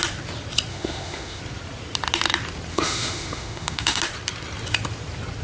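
Rattan strip clicking and scraping against a wooden knife sheath as it is threaded under the woven band and worked tight by hand. A short scrape at the start, then scattered sharp ticks, with a quick run of several ticks about three and a half seconds in.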